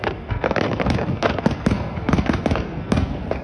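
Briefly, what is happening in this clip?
Aerial fireworks display.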